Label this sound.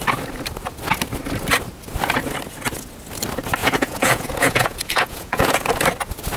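plastic toy pieces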